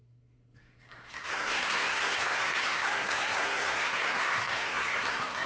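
Concert audience applauding: after about a second of hush the clapping swells in quickly and holds steady, beginning to thin out near the end.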